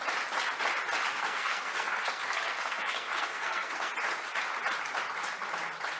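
Audience applauding, a roomful of people clapping steadily.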